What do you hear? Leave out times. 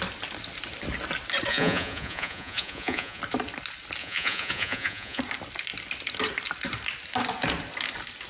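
Panko-breaded mac-and-cheese blocks deep-frying in hot oil in a stainless steel pot: continuous bubbling and fine crackling.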